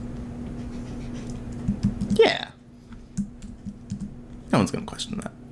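Computer keyboard and mouse clicks while working, over a low steady hum that cuts out about two and a half seconds in. A short voice sound with a sliding pitch comes in among the clicks, and a brief mumble follows near the end.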